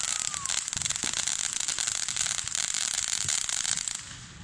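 Ground fountain firework spraying sparks, with a steady hiss and dense crackling that dies down about four seconds in. A falling whistle fades out in the first second.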